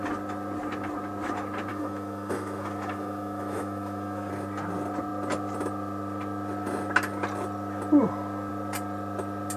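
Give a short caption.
A steady machine hum with scattered light clicks and taps.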